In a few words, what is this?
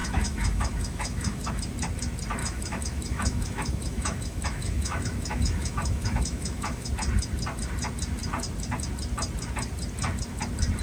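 watch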